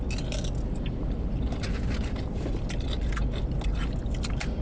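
Close-up eating sounds: mouthfuls of wet burrito and a crunchy chip being bitten and chewed, with wet smacks and scattered mouth clicks. A steady low hum runs underneath.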